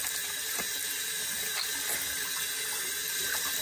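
Water running into a bathroom sink and splashing as hands rinse cleanser off a face, with a few sharper splashes.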